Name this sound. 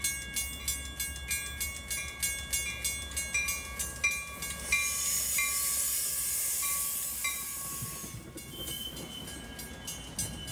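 train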